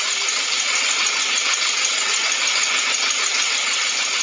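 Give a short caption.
High-pressure washer jet spraying steadily onto a motorcycle's wheels and frame and the wet concrete floor, a continuous loud hiss with no pauses.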